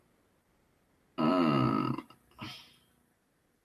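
A man's short wordless vocal sound, falling in pitch, about one and a half seconds in, followed by a brief fainter one; the rest is silent.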